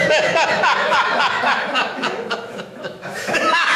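A man laughing loudly and without pause, easing off briefly about three seconds in, then building up again.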